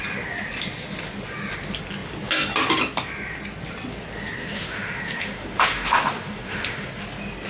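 White ceramic bowl clinking against the china plates as it is handled and set down, with ringing clinks in two short clusters: one about two seconds in, the other about five and a half seconds in.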